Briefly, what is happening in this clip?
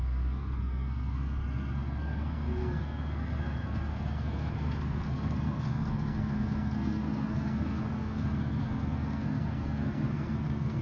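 Tractor engine running steadily.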